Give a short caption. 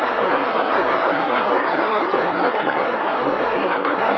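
Wind rushing and buffeting over the microphone of a bicycle-mounted camera on a fast downhill, with tyre noise on the asphalt under it.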